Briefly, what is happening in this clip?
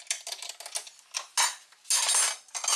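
Angle grinder grinding the edge of a steel lawn mower blade held in a sharpening jig.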